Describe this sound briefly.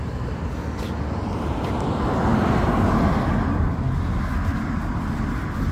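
A car driving past on the street.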